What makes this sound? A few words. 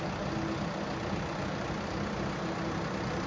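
truck engine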